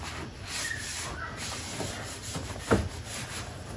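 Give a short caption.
Applicator pad rubbing ceramic coating onto a plastic honeycomb car grille, a faint uneven scuffing, with a few light knocks.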